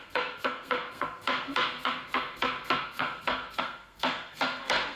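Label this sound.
knife chopping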